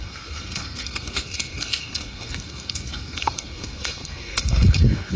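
Live fish being picked by hand out of a cast net lying on bare earth: the fish flapping and the net rustling, with scattered light clicks and a burst of dull thumps about four and a half seconds in.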